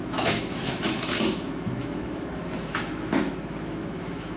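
Scattered clicks, knocks and light rustling of objects being handled, with two sharper knocks, one about one and a half seconds in and one near three and a half seconds in.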